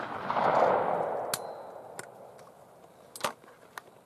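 The rolling echo of a shotgun report, which swells about a second after the shot and fades away over the next two seconds, followed by a few faint clicks of gun handling.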